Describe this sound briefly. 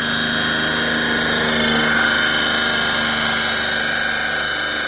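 Radio-controlled scale model Boeing Vertol 234 tandem-rotor helicopter spooling up.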